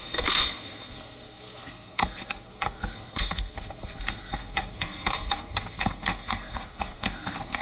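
Screwdriver working loose the tight screws that hold the clock motor to a NuTone chime base's circuit board: one sharp click about half a second in, then a run of small irregular metallic clicks and ticks from about two seconds in, coming quicker toward the end.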